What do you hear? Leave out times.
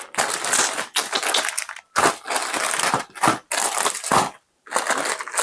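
Plastic wax-melt tubs and packaging handled and rummaged through by hand: irregular crinkling rustles and light knocks.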